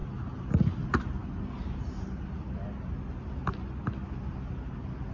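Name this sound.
football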